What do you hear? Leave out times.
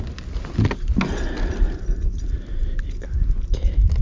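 Handling noise as a fish is taken out of a mesh landing net: scattered clicks and light clinks of lure and gear over a steady low rumble.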